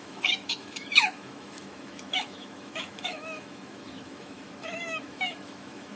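Tabby cat scolding a bird it is watching: a string of short, irregular chirps and clipped meows, the loudest about a second in, sliding sharply down in pitch. A steady low hum runs beneath.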